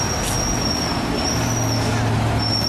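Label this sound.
traffic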